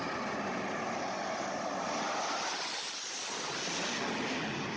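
Jet engine of a jet-powered semi truck running at full thrust during a drag strip pass: a loud, steady rushing noise. It turns brighter and hissier about two seconds in as the truck passes.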